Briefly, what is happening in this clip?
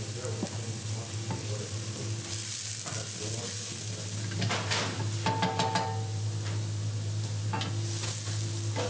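Chopped onion frying and sizzling in oil in a pan on a gas range, stirred and scraped with a wooden spatula.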